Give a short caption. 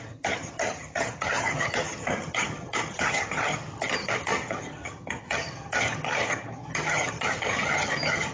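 Steel spoon stirring and scraping in a bowl, mixing yogurt with spices and a little water into a thin batter.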